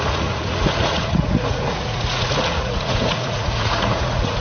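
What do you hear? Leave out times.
Geyser erupting: a steady rush of water and steam, with wind buffeting the microphone and slow surges in the hiss.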